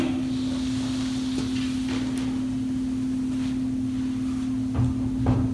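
A steady hum held on one pitch, with a few soft knocks and thumps near the end.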